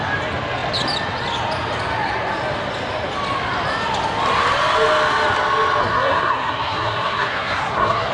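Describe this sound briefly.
Basketball dribbled on a hardwood court amid shouting voices and crowd chatter, all echoing in a large hall.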